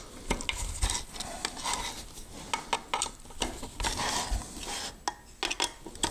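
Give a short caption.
Irregular small metallic clicks, taps and scrapes as the aluminium-and-steel body of a Pharos hand coffee grinder is handled on the bench and a screwdriver is worked at its screws.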